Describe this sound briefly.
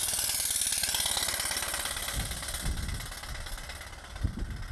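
Home-built steam motorcycle running at speed along the road.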